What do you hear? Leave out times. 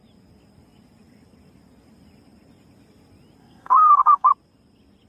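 Zebra dove (perkutut) cooing.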